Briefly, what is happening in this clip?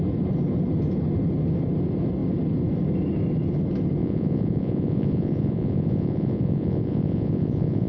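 Steady in-flight cabin noise of an Airbus A320-family airliner, heard from a window seat over the wing: a loud, low, unbroken rumble of engines and airflow.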